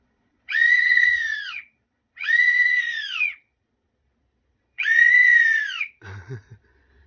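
Small plastic emergency whistle, the kind clipped to a disaster helmet, blown three times in short, loud, shrill blasts about a second each. Each blast bends slightly downward in pitch as it ends.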